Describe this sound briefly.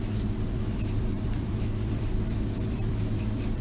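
Pen writing on lined notebook paper: short, light scratching strokes, a few at a time, over a steady low hum.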